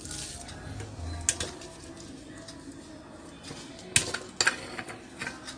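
Irregular sharp clicks and knocks of plastic and wire as a Dowell stand fan is taken apart by hand, its front wire guard lifted off and the blade's spinner cap unscrewed from the motor shaft. The loudest knock comes a little past halfway.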